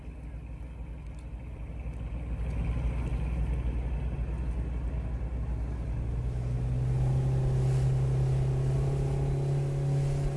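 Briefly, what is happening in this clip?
Boat engines running.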